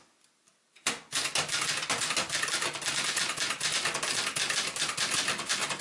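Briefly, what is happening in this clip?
Brother Prestige 688 Tabulator portable manual typewriter being typed on.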